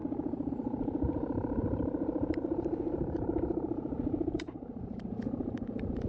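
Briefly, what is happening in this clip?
The guangan, the bamboo-bow hummer strung across the top of a big Balinese bebean kite, droning in the wind.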